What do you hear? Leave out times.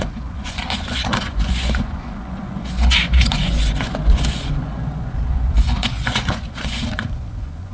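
Pages of a thick hardcover photobook being turned by hand.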